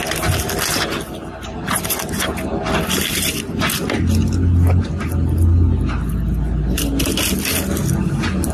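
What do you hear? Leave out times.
Thin protective plastic film being peeled off a glass phone panel: crackling, tearing rasps that come in irregular bursts, with handling of the sheets in between.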